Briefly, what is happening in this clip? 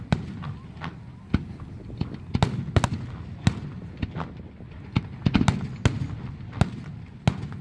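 Fireworks display: aerial shells bursting in rapid, irregular succession, many sharp bangs over a steady low rumble.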